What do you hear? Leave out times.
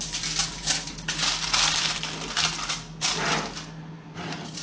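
Aluminium foil crinkling as it is pressed and crimped down over the rims of small ceramic ramekins, in several bursts with short pauses between them.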